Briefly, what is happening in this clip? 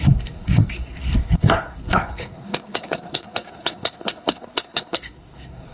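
A metal spoon clinking against a small glass bowl while stirring sauce.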